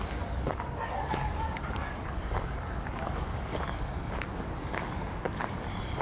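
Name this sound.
footsteps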